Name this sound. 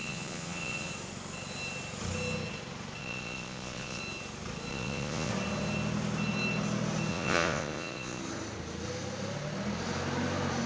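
forklift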